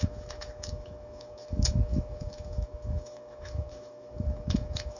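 Folded origami paper handled and creased by hand: small irregular crinkles and clicks with low bumps against the work surface, loudest about one and a half seconds in and again near the end, over a faint steady hum.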